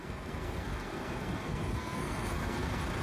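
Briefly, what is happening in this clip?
City street traffic.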